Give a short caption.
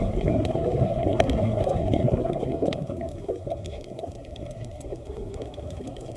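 A scuba diver breathing slowly through a regulator underwater.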